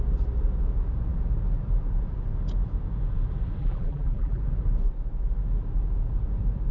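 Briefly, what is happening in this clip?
Cabin noise of a Kia Optima SW 1.7 CRDi turbodiesel estate cruising: a steady low rumble of tyres, four-cylinder diesel engine and wind heard from inside the car.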